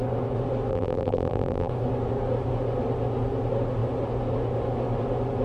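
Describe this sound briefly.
Steady background hum with an even hiss, a constant machine-like drone in the room.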